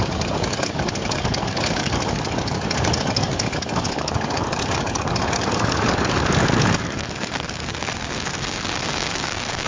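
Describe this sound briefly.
Stearman biplane's radial engine and propeller running at taxi speed, heard from the open cockpit with propeller wash on the microphone.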